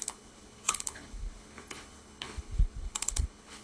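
Scattered clicks of a computer mouse's buttons, in small groups of two or three, with a couple of soft low thumps among them.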